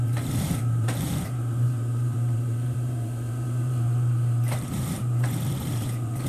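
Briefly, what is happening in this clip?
Industrial single-needle lockstitch sewing machine stitching fabric: a steady motor hum throughout with repeated short runs of stitching.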